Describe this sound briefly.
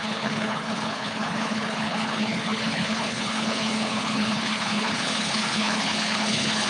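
Claas Jaguar 970 forage harvester chopping maize, its engine and chopper running steadily with a constant hum and a hiss of crop, mixed with the engines of tractors driving alongside with trailers.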